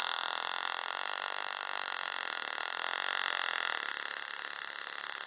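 Small tabletop Tesla coil sparking from its metal sphere terminal: a steady high-pitched hiss and buzz, which turns into a rapid flickering crackle about three and a half seconds in.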